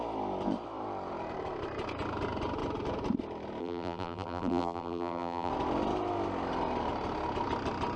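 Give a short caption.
Dirt bike engine revving hard, its pitch rising and falling again and again as the throttle is worked.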